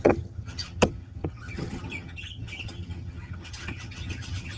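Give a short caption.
Small aviary finches, among them Java sparrows, chirping and twittering in short scattered calls over a steady low hum.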